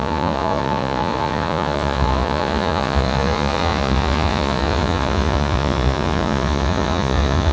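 Blue low-floor articulated electric tram rolling past close by on street track: a steady rumble of wheels and running gear.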